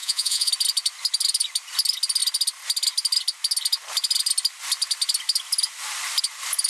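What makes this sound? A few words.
cricket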